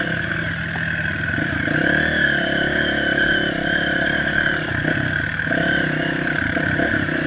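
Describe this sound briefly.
Honda CRF230F dirt bike's single-cylinder four-stroke engine running under way on a dirt trail, the throttle opening and easing off.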